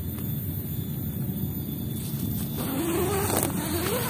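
A flying insect buzzing close by, over a low steady rumble. Its whine wavers and rises in pitch during the last second or so.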